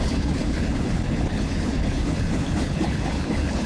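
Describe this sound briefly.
A freight train of tank cars and covered hoppers rolls past close by, with heavy wheel rumble and rail clatter.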